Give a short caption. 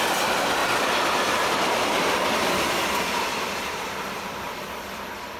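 An electric locomotive hauling a train of Speno rail-grinding wagons passes at speed.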